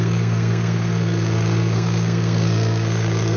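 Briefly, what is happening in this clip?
Rice combine harvester running steadily, heard from on board: a constant low engine and threshing drone with a hiss of threshed grain pouring from the auger spout into the grain tank.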